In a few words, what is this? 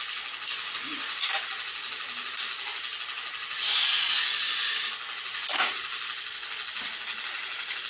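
hand tools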